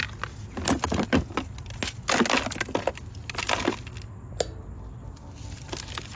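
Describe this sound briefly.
Dry lumps of white Turkestan edible clay being split and broken apart: irregular sharp cracks and short crunching, crumbling bursts, with a few pauses.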